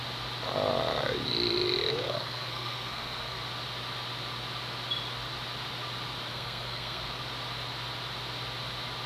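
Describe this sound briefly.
Steady hiss with a low hum from the recording's own noise floor.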